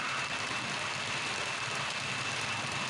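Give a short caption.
H0-scale model electric locomotive hauling a rake of passenger coaches along the layout's track: a steady running noise of motor and wheels on the rails, with a high whine.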